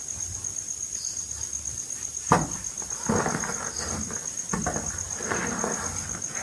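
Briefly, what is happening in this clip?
Reformed gym chalk balls being crushed and crumbled between the hands, a crunchy, powdery crumbling. It comes in bursts.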